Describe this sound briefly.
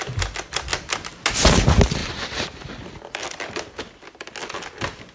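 Plastic clicking and clacking of a handheld Nerf foam-dart blaster being handled.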